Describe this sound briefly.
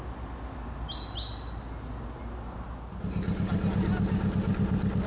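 Narrowboat diesel engines running with a slow, even beat.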